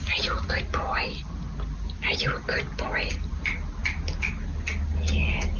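Soft whispering, with a run of light clicks in the second half.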